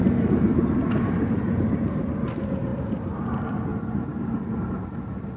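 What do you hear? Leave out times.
Rumble of a passing intermodal freight train fading away as it recedes.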